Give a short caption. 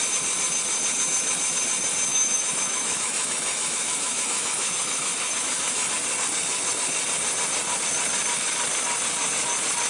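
Airbus H145 helicopter approaching low and coming to a hover.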